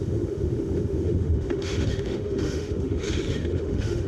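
Wind buffeting the microphone of a handlebar-mounted camera on a moving bicycle, over the rumble of the tyres on the road, with a few brief higher-pitched noises in the second half.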